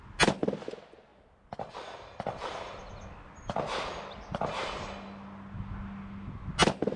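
AR-15 rifle in 5.56/.223 fired twice, slow aimed single shots about six seconds apart, each a sharp report with a short ringing tail; these are shots of a zeroing group. Fainter sharp sounds come between the two shots.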